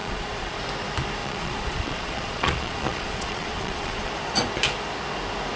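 Scattered small sharp clicks and snaps of plastic as support structure is broken and picked off 3D-printed parts by hand, about seven in all, the loudest a close pair near the end. Faint steady hiss underneath.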